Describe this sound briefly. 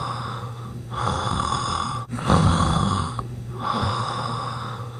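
A person snoring.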